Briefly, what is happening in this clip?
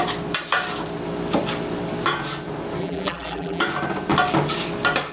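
Plastic slotted spoon stirring and scraping oil-coated raw rice around a nonstick pot, with irregular scrapes and clicks as the grains are turned, over a steady hum.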